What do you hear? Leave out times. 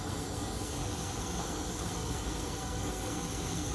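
Steady rushing airflow and hum of a hot air rework station blowing while a small inductor is being soldered onto a circuit board.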